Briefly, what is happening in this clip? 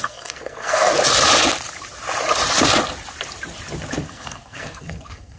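Water sloshing and splashing around a small outrigger fishing boat.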